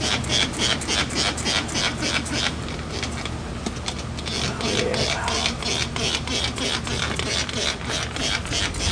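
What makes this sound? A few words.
spray bottle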